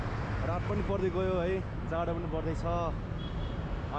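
Steady low rumble of road traffic, with a man's voice in a few short phrases in the middle.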